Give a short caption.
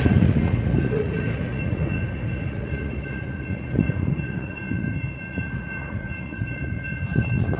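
Freight train cars rolling past on the rails at close range.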